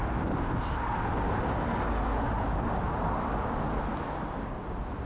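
Steady road traffic noise in the street, a continuous rumble that swells a second or two in and eases off near the end.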